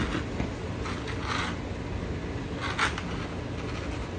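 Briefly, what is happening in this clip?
Handling noises at a workbench.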